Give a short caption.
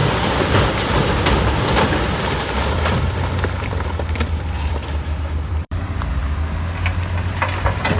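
Heavy diesel earthmoving machinery running with a steady low engine drone, overlaid by gritty scraping and scattered clanks and knocks.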